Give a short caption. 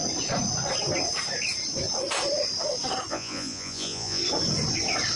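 Insects chirring steadily: a continuous high-pitched drone.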